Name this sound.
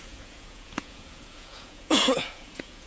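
human voice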